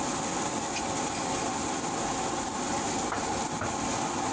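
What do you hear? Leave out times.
Fried rice being stir-fried in a wok over a gas burner: a steady rush of burner and sizzle.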